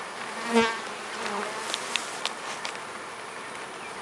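Honeybees buzzing as a steady hum around hive boxes opened for a split. A short louder sound comes about a second in, and a few faint clicks follow a second later.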